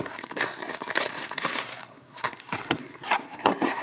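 Plastic shrink-wrap crinkling and a cardboard trading-card box rustling as the sealed box is unwrapped and its lid opened by hand, in a run of irregular rustles and small clicks.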